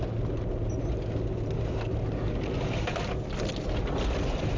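Four-wheel-drive vehicle driving along a rough dirt track, heard from inside the cab: a steady low engine hum with the cab rattling over the ruts, and a couple of sharp knocks about three seconds in.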